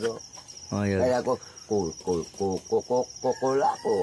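Crickets trilling, a high pulsed chirp that carries on steadily. From about a second in, a person's voice comes and goes over it in short syllables.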